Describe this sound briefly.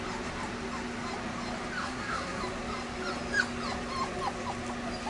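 A litter of young puppies whimpering, many short high squeaks scattered throughout, over the steady hum of an electric fan.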